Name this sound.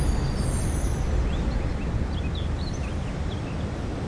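rumble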